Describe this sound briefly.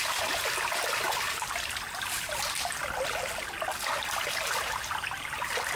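Shallow stream water trickling, with splashing and sloshing as a person wades and gropes in the water by hand.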